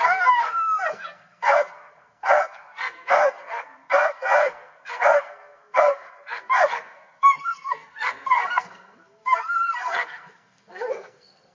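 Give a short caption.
Black and tan coonhound yelping and whining excitedly at a cat it has treed. Its high calls rise and fall.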